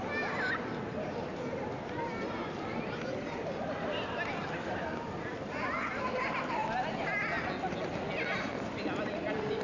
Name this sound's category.
Soundscapes > Urban